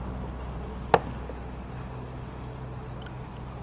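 Eating at a shabu hotpot: one sharp knock of a utensil on tableware about a second in, then a couple of faint clicks, over a steady low hum.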